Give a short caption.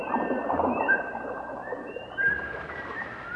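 Water noise as heard underwater.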